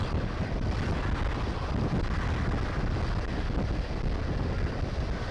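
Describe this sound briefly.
Loud, steady wind buffeting the microphone held out of a moving heritage train's carriage window, over the rumble of the train running along the line.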